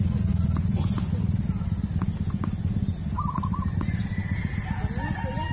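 A rooster crowing, one long call late on, mixed with several sharp pops of tennis racket strings striking the ball during a rally, over a steady low outdoor rumble.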